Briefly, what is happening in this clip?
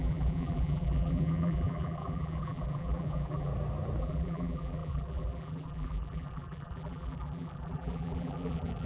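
Diesel engines of rail-mounted track maintenance machines running as they approach over the bridge.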